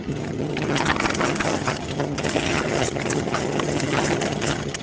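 Wind buffeting the camera microphone: a steady rushing rumble with scattered crackles and taps.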